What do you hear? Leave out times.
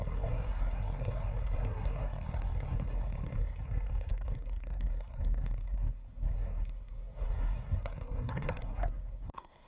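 Heavy wind rumble on an action camera's microphone while riding a mountain bike down a dirt road, with scattered clicks and rattles from the bike and the gravel.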